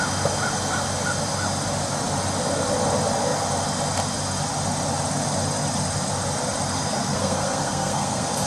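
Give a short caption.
Small engine running steadily in the background.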